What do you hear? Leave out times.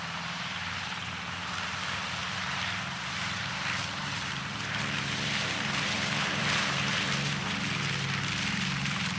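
The twin radial engines of a PBJ-1J (Marine B-25 Mitchell) 'Devil Dog' go to takeoff power for its run down the runway.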